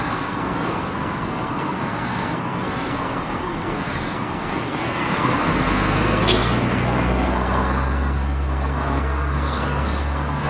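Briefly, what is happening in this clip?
Road and vehicle noise.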